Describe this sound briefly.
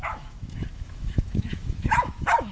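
A dog barking repeatedly.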